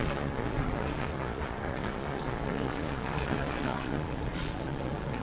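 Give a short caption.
Inside a vintage LAZ 695T on the move: the running and rattling of the vehicle's cabin.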